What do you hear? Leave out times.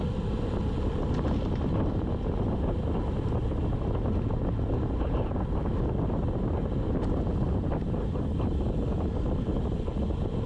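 Wind rushing over the microphone of a handlebar-mounted camera on a road bike descending at speed: a steady, loud rush that holds without a break.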